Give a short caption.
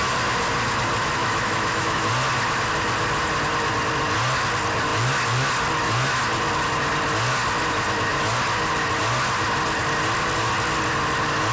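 A 1977 Arctic Cat Panther 5000 snowmobile's two-stroke engine running loud under way over snow, revving up and down.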